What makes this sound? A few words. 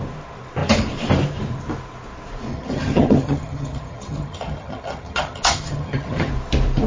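hardware handling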